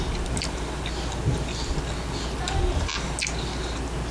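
Chewing a soft fish taco with the mouth closed: a few short, wet mouth clicks, two of them close together about three seconds in, over a steady low hum.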